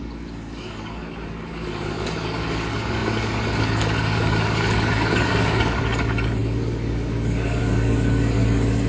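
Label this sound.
mini excavator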